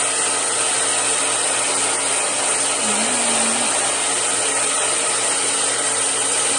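Handheld hair dryer running steadily, blowing air onto long hair, a constant even rush with no change in speed.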